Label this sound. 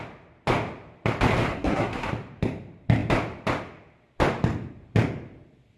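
firecracker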